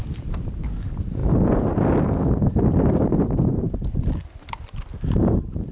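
A saddle mule's hooves clip-clopping at a walk on a rocky granite and gravel trail, with irregular knocks over a steady low rumble. Sharp clicks stand out in a quieter moment about four seconds in.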